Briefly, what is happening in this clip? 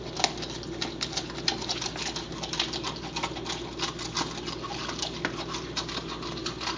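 A corgi working at an egg on the floor: a busy patter of small clicks, taps and scratches from claws, nose and mouth, with a few sharper knocks.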